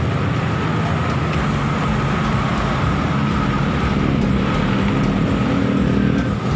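Road traffic close by: car and motorbike engines running past. One engine's note grows stronger over the middle seconds and drops away about a second before the end.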